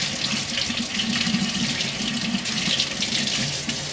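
Kitchen faucet running steadily into a stainless steel sink as asparagus spears are rinsed under the stream.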